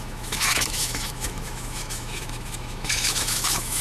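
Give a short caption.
Paper leaflets and instruction sheets rustling and sliding as they are handled and leafed through, in a few soft bursts.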